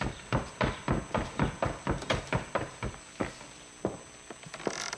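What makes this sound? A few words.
footsteps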